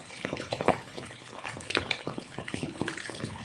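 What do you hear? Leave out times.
Steady rain falling on open water.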